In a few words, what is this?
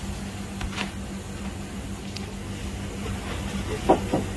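hum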